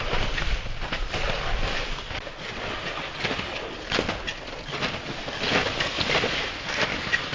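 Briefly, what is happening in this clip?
Snowshoes crunching through crusted snow step after step, with a plastic pulk sled scraping along the snow behind.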